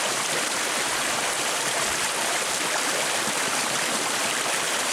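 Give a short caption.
Shallow rocky stream flowing steadily, the water rushing and splashing over a small cascade of stones in an even, unbroken sound.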